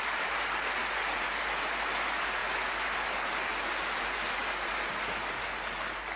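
Large audience applauding in a hall, a dense steady clapping that fades away near the end.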